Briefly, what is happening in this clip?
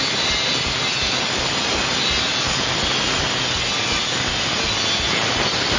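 Corded angle grinder with a diamond metal-cutting disc running under load as it cuts through a steel bar, a loud steady grinding with no pauses.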